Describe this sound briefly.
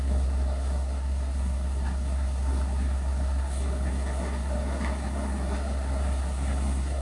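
Hitachi hydraulic excavator's diesel engine running steadily and loudly while it digs a trench, with a few sharp knocks along the way.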